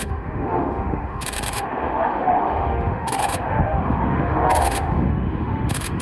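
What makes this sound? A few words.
jet aircraft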